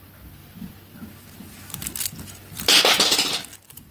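Plastic nail-swatch tips on clear sticks clattering and rustling together as they are handled, with faint handling noise at first and one loud rattle lasting under a second about three seconds in.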